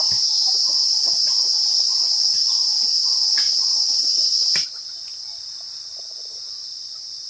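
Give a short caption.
Chickens clucking over a steady high-pitched insect chorus.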